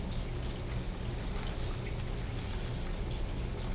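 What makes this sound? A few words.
room noise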